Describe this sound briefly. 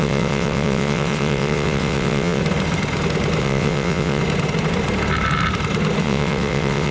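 Racing kart engines idling steadily while the karts sit in line, a loud even drone.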